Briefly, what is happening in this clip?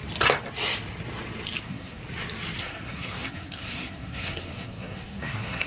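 Close-miked mukbang eating sounds.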